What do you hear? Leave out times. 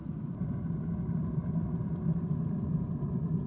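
Steady low mechanical hum of a Pit Boss 456D pellet grill's fan running, with a faint steady whine above it.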